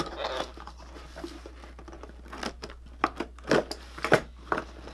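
A cardboard shipping box being opened by hand: packing tape and flaps pulled and torn back, with irregular crinkling, scraping and clicking, and one sharp snap just before the end.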